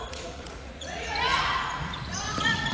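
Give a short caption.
Voices shouting and calling in a large, echoing gym, with a basketball bouncing on the hardwood court.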